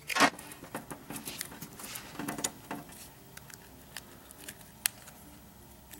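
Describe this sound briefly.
Scissors snipping pieces off a Plastigauge strip in its paper sleeve: a few sharp cuts.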